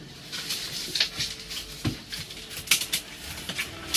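Crocodile biting down on and chewing a whole chick: scattered short crunches and jaw clacks, about half a dozen over a few seconds.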